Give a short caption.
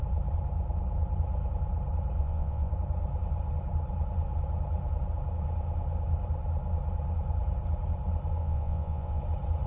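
Catamaran cruiser's engine running steadily under way: a constant low drone with a steady hum above it, unchanging in pitch and level, heard from on board.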